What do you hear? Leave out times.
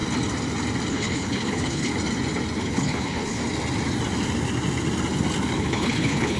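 Kubota DC-105 rice combine harvester running steadily while it cuts rice. The steady machine noise grows somewhat louder as it comes closer.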